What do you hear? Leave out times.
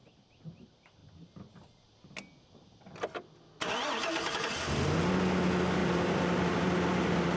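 A few scattered clicks and knocks.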